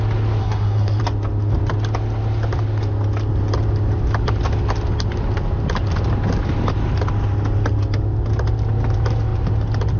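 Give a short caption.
Small fishing boat's motor running steadily under way, a constant low drone with frequent sharp knocks and clatter throughout.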